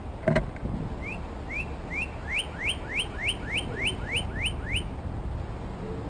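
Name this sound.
cardinal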